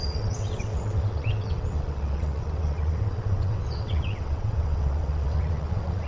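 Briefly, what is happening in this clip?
Many short bird chirps and calls over a steady low rumble of outdoor ambience.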